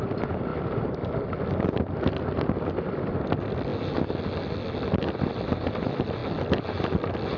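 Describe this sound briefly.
Mountain bike's rear end heard from a camera mounted on the frame while riding fast over a rough dirt trail: the rear tyre rolling on dirt and gravel, with the chain and drivetrain rattling in constant small knocks over the bumps. Wind noise on the microphone runs underneath.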